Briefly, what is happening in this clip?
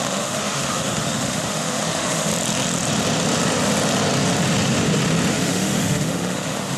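Several racing garden tractors' small engines running together as they race, a steady overlapping engine drone.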